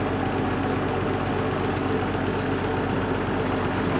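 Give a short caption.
An off-road 4x4's engine running steadily at low revs as the vehicle crawls through a muddy, water-filled rut.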